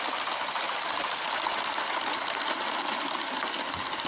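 Gauge 1 model train running along the garden track, a rapid, even clicking of wheels and mechanism that slowly fades as it moves away.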